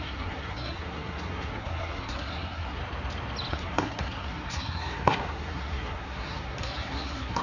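Tennis balls struck by a racket on a clay court: a few sharp pops, the loudest about five seconds in. Beneath them is a steady low rumble, with short high chirps.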